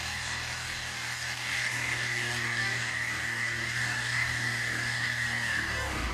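An engine running steadily at a constant speed, with a steady high whine over its low hum, stops suddenly about six seconds in.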